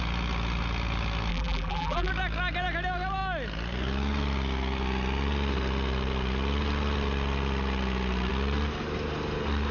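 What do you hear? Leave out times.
Diesel tractor engines of a Sonalika DI-35 and a Farmtrac 60 EPI running hard under full load as they pull against each other. Their pitch sags and wavers as they lug.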